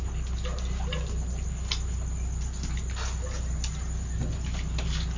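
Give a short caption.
Spoons and fingers clicking and scraping on plastic plates and bowls during a meal, in many small scattered clicks. Underneath run a steady low hum and a constant high cricket trill.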